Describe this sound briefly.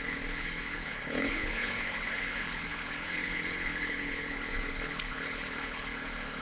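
Dirt bike engine running on a rough trail, its revs rising and falling with the throttle.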